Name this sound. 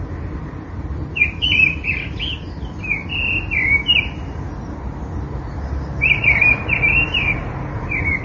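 bird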